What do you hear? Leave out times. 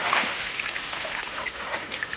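Moose calf wading through shallow water, splashing unevenly with its steps.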